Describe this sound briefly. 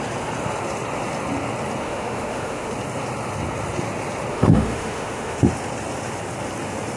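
Heavy rain falling steadily as an even hiss. A few sharp taps sound close by.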